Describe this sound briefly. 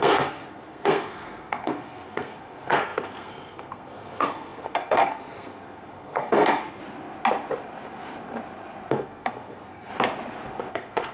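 A flat-blade screwdriver prying a plastic thermostat fascia out of a chest freezer's side: irregular sharp clicks and knocks of the blade and plastic panel against the cabinet.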